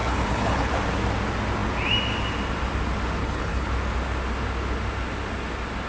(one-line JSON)
{"title": "Seidlstraße, München, Deutschland - underpass, little traffic, in the evening", "date": "2020-07-06 23:20:00", "latitude": "48.14", "longitude": "11.56", "altitude": "531", "timezone": "Europe/Berlin"}